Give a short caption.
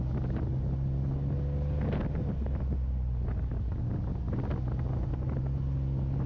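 Ford Bronco's engine running steadily at low revs while being driven along an off-road trail, its pitch rising and falling slightly, with scattered knocks and wind on the microphone.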